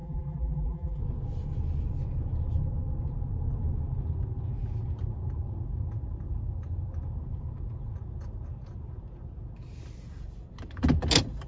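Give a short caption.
Steady low road and engine rumble inside a moving car, fading as it slows.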